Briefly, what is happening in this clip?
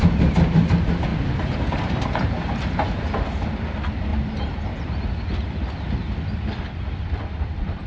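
Steam locomotive 50 3610-8, a two-cylinder DR class 50.35 2-10-0, working under steam as it passes.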